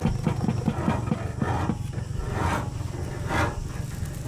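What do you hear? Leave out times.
Wood fire of burning logs giving a steady hiss with a few sharp crackles.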